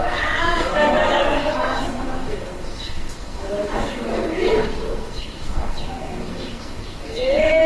Convento de S.Francisco Carreira de S.Francisco 7O5O-16O Montemor-o-Novo - Convento
Montemor-o-Novo, Portugal, 21 June